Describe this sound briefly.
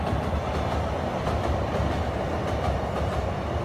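Electric train crossing a steel girder railway bridge.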